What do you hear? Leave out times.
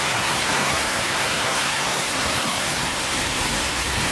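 Waterfall cascading thinly over a mossy rock face and splashing into a shallow pool, a steady rushing hiss.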